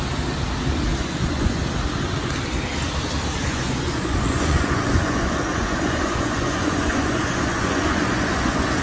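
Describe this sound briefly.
Steady low rumble of a vehicle on the road: continuous road and engine noise with no distinct events.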